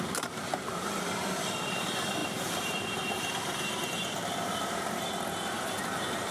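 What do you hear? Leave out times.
Steady street traffic noise.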